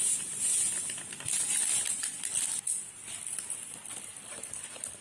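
A plastic stirrer scraping and clicking against the inside of a paper cup as matcha powder is mixed into water. The quick scrapes come thickest from about one and a half to three seconds in, then thin to a few light ticks.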